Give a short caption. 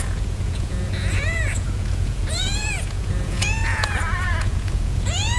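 Three-day-old kittens mewing.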